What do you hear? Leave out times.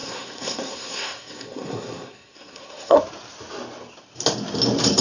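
Handling noise from a carved wooden box being turned over in the hands: rubbing and light wooden clatter.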